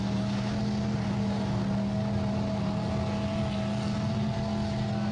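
Mud-bog truck's engine running hard at a steady pitch as the truck plows through a deep mud pit, over a heavy, constant wash of noise.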